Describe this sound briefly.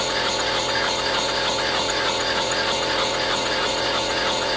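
Homemade single-cylinder, double-acting model steam engine running steadily on compressed air, with an even mechanical running sound.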